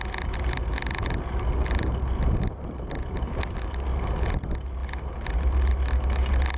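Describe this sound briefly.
Riding noise from a bicycle-mounted camera: wind buffeting the microphone as a steady low rumble.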